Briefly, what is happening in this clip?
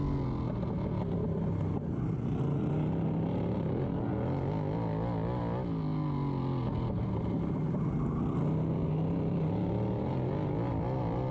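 Racing lawn mower engine at full race pace, revving up and dropping back over and over.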